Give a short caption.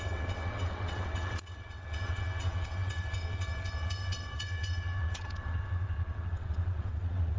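Nathan K5LA five-chime locomotive horn sounding as the train approaches, over the steady low rumble of its EMD two-stroke diesel engines.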